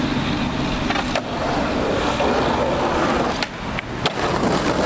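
Skateboard wheels rolling on rough concrete, with a few sharp clacks and knocks of the board hitting the ground.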